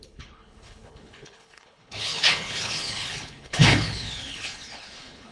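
Corded electric drill-driver running in two short bursts, its motor whine rising and then falling away as the trigger is released, with a sharp knock at the start of the second burst.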